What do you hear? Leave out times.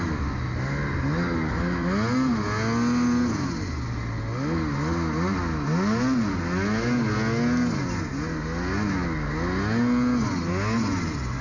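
Ski-Doo 850 two-stroke snowmobile engine running under throttle.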